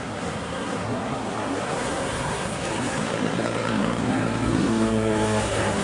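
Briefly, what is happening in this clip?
Ship's engines running, mixed with harbour noise.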